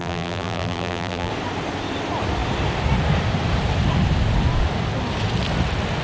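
Steady wash of Lake Erie's waves on the shore, mixed with wind. A few low gusts of wind hit the microphone in the middle.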